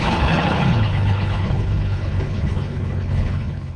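Yamaha 250 SHO V6 outboard starting up: it catches, revs briefly and drops back to a steady idle, fading out near the end.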